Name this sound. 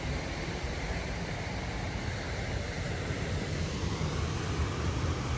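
waterfall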